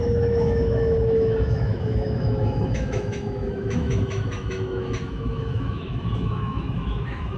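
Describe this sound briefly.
Electric commuter train running along the rails, heard from the driver's cab, with a steady low rumble.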